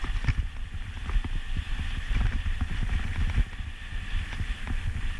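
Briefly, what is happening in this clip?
Bicycle rolling down a rough unpaved mountain road: a steady low rumble with frequent short rattles and knocks as the bike jolts over stones.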